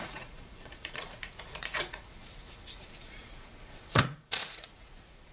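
Light metal clicks of an SVT-40 rifle's steel top piston cover being worked loose and lifted off the barrel, then two sharp knocks a little after three and a half seconds in.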